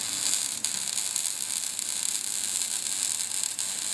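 Electric arc welding: the arc gives a steady, high, crackling hiss with a faint pop now and then.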